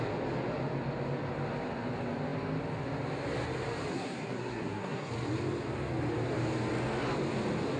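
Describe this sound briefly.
A pack of dirt late model race cars' V8 engines running hard around the oval, a loud continuous howl that swells and eases as the cars sweep past.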